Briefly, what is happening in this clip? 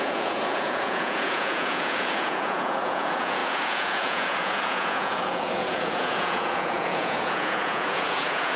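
Rolls-Royce Pegasus vectored-thrust turbofan of an AV-8B Harrier II Plus running at display power: loud, steady jet noise, with some crackle in the later part.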